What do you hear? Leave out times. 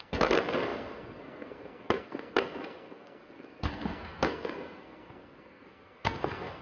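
Aerial fireworks shells bursting overhead: a string of about eight sharp bangs, each dying away in a long rolling echo.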